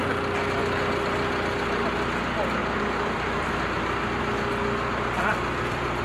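Wheeled excavator's diesel engine running steadily, a constant low hum with a held higher tone that fades out about five seconds in.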